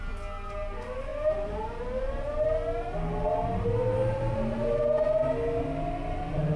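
Tokyu 9000 series electric train's Hitachi GTO-thyristor VVVF inverter and traction motors whining as the train starts off and accelerates. Several tones rise together in pitch from about a second in, over a low running hum that builds up.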